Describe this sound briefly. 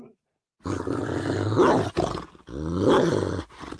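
A run of animal calls. First a cat's wavering meow.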